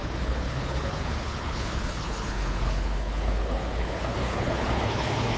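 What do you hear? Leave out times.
Road traffic noise: a steady rumble of city traffic with no distinct events.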